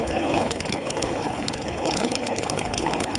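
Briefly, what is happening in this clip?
Longboard wheels rolling fast over asphalt: a steady rolling rumble with many small ticks from the grain of the pavement.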